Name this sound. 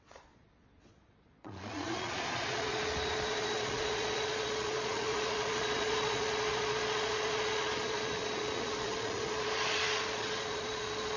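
hand dryer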